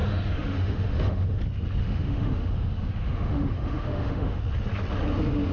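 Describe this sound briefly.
Wind buffeting the microphone of a mountain bike riding fast along dirt singletrack: a steady low rush, with the tyres rolling over the dirt underneath.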